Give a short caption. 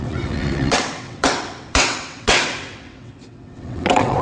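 Hammer blows driving a chisel against a metal door threshold to cut and pry it loose, in sharp separate strikes that come in quick runs, with a couple of longer metal scrapes in between.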